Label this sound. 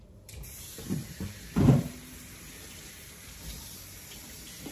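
water tap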